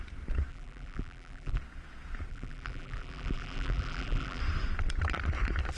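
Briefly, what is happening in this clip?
Snowboard sliding and scraping over chopped-up, tracked snow, with wind buffeting the helmet camera's microphone.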